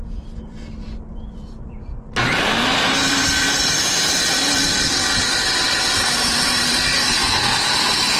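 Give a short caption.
Power saw cutting through a wooden desk leg.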